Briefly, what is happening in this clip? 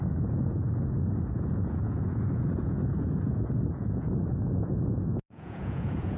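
Strong wind buffeting the microphone, a loud steady low rumble, over the wash of choppy sea water.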